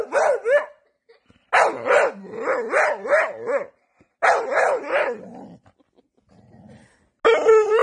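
Pit bull 'talking': three bouts of quick, wavering howl-like yodels with short pauses between them, then a long, loud, wavering howl starting near the end. This is the grumbling, complaining kind of vocalising that dogs do when they talk back to their owner.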